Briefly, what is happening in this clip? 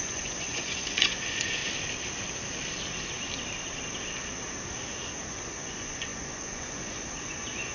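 Steady, high-pitched chorus of insects in summer woodland.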